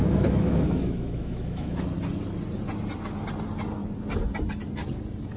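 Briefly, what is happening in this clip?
SUV engine pulling a loaded off-road camper trailer away over packed snow.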